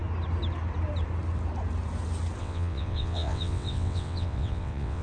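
Muscovy ducklings peeping in short, high, falling chirps, scattered at first, then a quick run of them about three seconds in, over a steady low hum.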